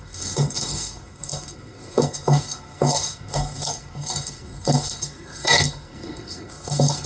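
A hand mixing a dry, crumbly spice-and-ground-snack stuffing in a stainless steel bowl: uneven scraping and rustling strokes about twice a second, with light knocks of the hand against the steel and one louder knock near six seconds in.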